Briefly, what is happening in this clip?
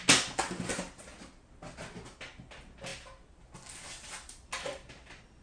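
Hockey card packs being torn open and their wrappers crinkled, in several short bursts, with clicks and taps of cards being handled.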